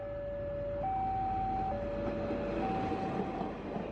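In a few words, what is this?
diesel locomotive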